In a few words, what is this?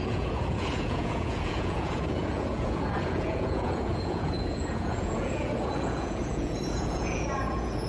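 subway train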